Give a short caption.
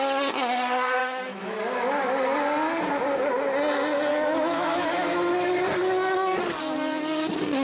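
Radical SR4 sports prototype's engine at racing revs, climbing in pitch through quick upshifts.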